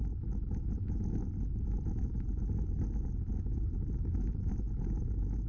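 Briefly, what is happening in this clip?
Steady low rumble of a bicycle ride heard from a camera on the moving bike: wind rushing over the microphone and the tyres rolling on the asphalt trail.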